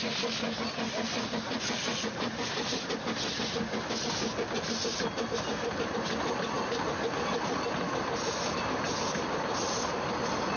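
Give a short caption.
Two narrow-gauge saddle-tank steam locomotives double-heading a train past.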